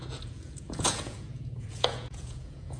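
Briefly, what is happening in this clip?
Sneaker soles stamping on plastic cups of jelly.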